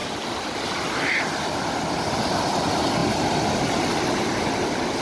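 Ocean surf breaking and washing up the beach, a steady rushing noise that swells a little mid-way, with one short high-pitched sound about a second in.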